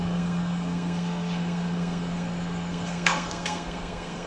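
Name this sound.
carrom board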